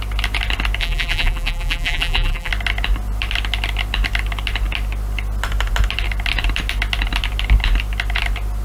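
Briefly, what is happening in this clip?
Typing on a Next Time 75 aluminium-case custom mechanical keyboard.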